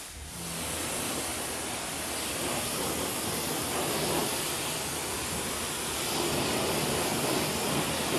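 Pressure washer spraying a jet of water across a car's paint, rinsing off pre-wash foam: a steady loud hiss that starts suddenly at the beginning and cuts off near the end, with a low hum underneath.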